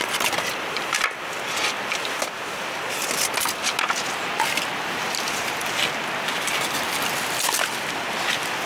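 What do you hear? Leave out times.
Pieces of split firewood knocking and clattering against each other as they are pulled from a woodpile and stacked in the arms, over a steady background noise.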